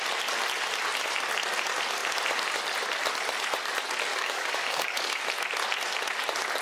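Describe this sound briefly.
Audience applauding in a concert hall.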